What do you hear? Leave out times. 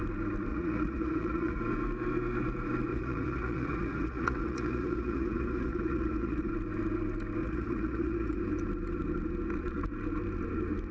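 Motorcycle engine running under way, with wind noise on the microphone.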